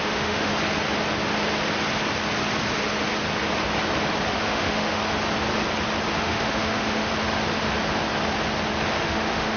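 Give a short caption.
Steady rush of air over the microphone in flight, with a constant low hum underneath.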